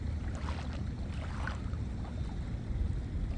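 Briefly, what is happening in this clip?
Water rushing over the spillway of an overflowing reservoir: a steady low rush with many short splashes.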